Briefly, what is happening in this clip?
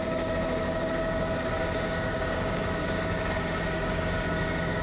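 Helicopter in flight heard from inside the cabin: steady engine and rotor noise with a constant whining tone over it.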